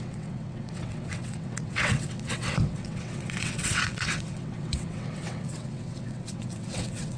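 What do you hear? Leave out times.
Knife cutting and pulling meat off a bluefin tuna collar: soft slicing, scraping and tearing of flesh from the bone.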